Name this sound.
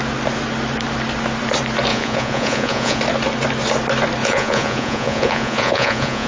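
dispenser cap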